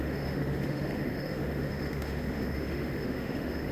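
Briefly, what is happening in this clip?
Crickets chirping faintly in a steady, repeating high-pitched trill over a low steady hum.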